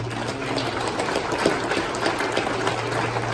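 Congregation applauding: a dense, even patter of many hands clapping, with a low steady hum underneath.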